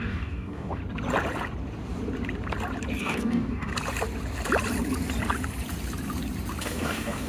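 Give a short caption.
A hooked tench splashing at the surface as it is played in toward the landing net, water slopping in short irregular bursts.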